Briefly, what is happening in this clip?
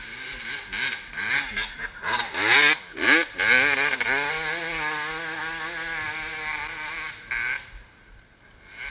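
Honda CRF450R four-stroke dirt bike engine revving hard under load up a steep hill climb.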